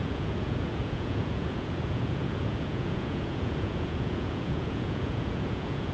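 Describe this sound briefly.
A wide, multi-tiered waterfall cascading over rock ledges into a pool: a steady, even rush of falling water.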